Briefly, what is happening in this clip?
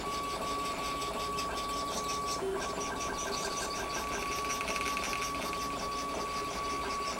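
3D printer's stepper motors whining steadily as the print head moves over the bed, a steady high note over a lower one.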